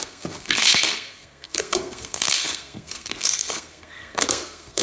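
Soft red fluffy slime being squeezed and folded by hand, making clusters of sharp wet clicks and pops about once a second as air pockets burst.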